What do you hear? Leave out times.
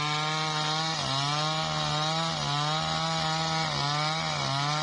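Two-stroke chainsaw cutting through a felled teak trunk at full throttle.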